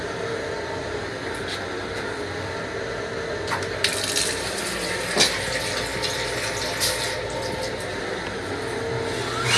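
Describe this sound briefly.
Steady running noise of a Long Island Rail Road M7 electric railcar, heard inside its small restroom, with scattered clicks and rattles.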